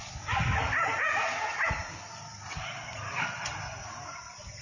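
Leashed hunting dogs yipping: a quick run of short, high yips in the first two seconds, then only fainter sounds.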